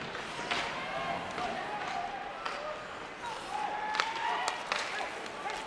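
Ice hockey rink ambience during play: a steady wash of crowd noise with distant voices calling out across the arena, and a few sharp clacks of sticks and puck on the ice.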